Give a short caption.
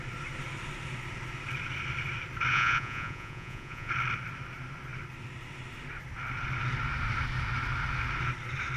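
Airflow rushing over an action camera's microphone in paraglider flight, a steady low rumble with a higher tone that comes and goes.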